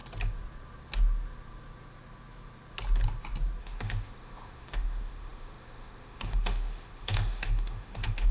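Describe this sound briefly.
Irregular clicking of a computer keyboard and mouse as shortcuts are pressed and edits made in 3D modelling software, with soft low thumps under the clicks and a faint steady hum.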